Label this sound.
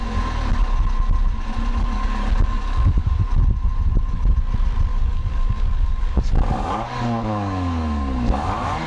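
car engine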